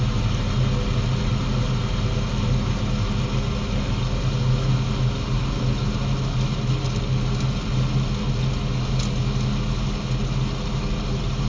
Poznan, Jezyce district, at the office, bathroom - water heater rumble
big water heater at the office, rumble in the water and gas pipes, zoom h4n